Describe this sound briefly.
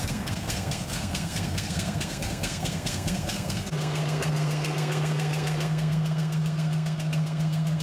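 Engine of a veteran Cadillac running as it drives along, heard from on board.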